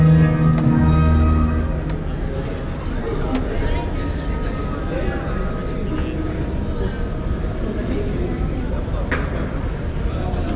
Ascolto il tuo cuore, città. I listen to your heart, city. Several Chapters **SCROLL DOWN FOR ALL RECORDINGS - La flânerie aux temps de la phase IIB du COVID19 Soundwalk
"La flânerie aux temps de la phase IIB du COVID19" Soundwalk
Chapter LXXXIII of Ascolto il tuo cuore, città. I listen to your heart, city
Thursday May 21 2020. Walking in the movida district of San Salvario, Turin four nights after the partial reopening of public premises due to the COVID19 epidemic. Seventy two days after (but day seventeen of Phase II and day four of Phase IIB) of emergency disposition due to the epidemic of COVID19.
Start at 9:48 p.m. end at 10:28 p.m. duration of recording 39’58”
The entire path is associated with a synchronized GPS track recorded in the (kml, gpx, kmz) files downloadable here: